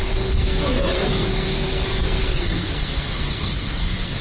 風櫃里, Penghu County - Small village
In the temple, Small village, Construction, wind